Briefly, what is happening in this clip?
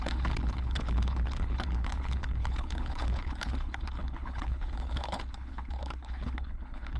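Wind buffeting the microphone of a mountain bike's action camera at speed, with a constant rattle and knocking from the bike and its tyres over a stony trail.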